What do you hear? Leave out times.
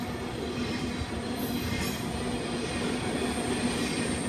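Florida East Coast Railway freight cars (autoracks and intermodal trailers) rolling past at speed.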